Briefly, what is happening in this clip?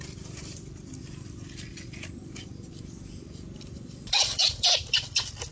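Dry leaf litter crunching.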